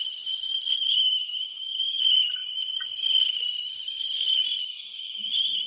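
High-pitched shimmering ambient drone from an experimental soundtrack, a dense cluster of thin high tones with nothing low underneath, swelling and fading irregularly.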